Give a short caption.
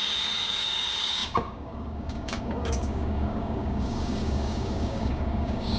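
Brazing torch flame running loud and steady, a hiss with a strong high edge, as it heats the joint of a new expansion valve on a copper refrigerant liquid line.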